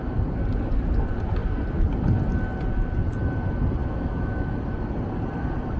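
City street ambience: a steady low rumble of traffic and the city, with a faint steady high whine and a few light clicks.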